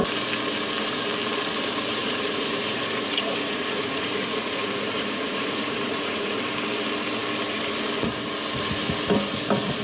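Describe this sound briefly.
Green onion, blended bell pepper, coriander and garlic sizzling as they sauté in butter in a pan: a steady frying hiss.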